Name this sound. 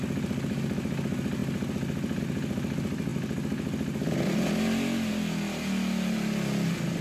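motorcycle exhaust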